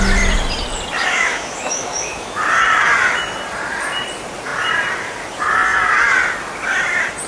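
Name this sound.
bird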